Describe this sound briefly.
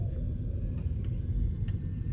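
A steady low rumble with a few faint clicks.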